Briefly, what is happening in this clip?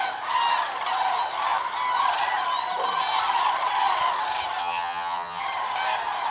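A large flock of migrating common cranes calling overhead, many birds trumpeting at once in a continuous overlapping chorus.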